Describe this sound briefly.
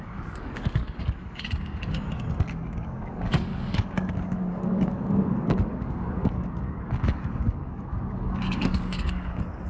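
Kick scooter rolling over sidewalk pavement, its wheels and frame rattling with frequent clicks and knocks, over the noise of street traffic.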